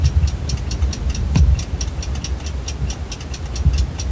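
A mechanical clock ticking quickly and evenly, several ticks a second, with one louder click about one and a half seconds in.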